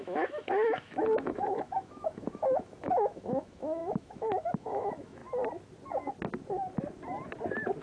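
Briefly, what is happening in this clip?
Three-week-old American Staffordshire Terrier puppies whimpering and squealing.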